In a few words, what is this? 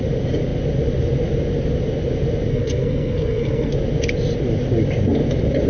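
machine rumble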